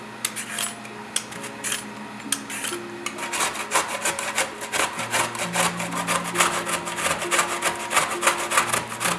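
A sweet potato is scraped with a vegetable peeler in a few separate strokes. Then, about three seconds in, it is rubbed fast against the large holes of a metal box grater, a quick run of rasping strokes, several a second.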